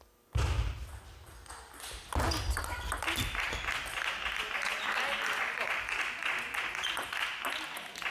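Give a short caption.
Table tennis ball knocked back and forth between rubber paddles and bouncing on the table in a rally: a quick series of sharp pocks.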